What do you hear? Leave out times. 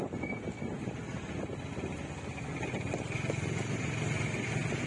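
Vehicle engine running steadily while riding along, with road and wind noise.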